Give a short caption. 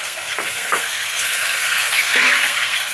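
Ground spice paste sizzling in hot oil in a wok, with a few sharp knocks of a spoon against the pan as it is stirred.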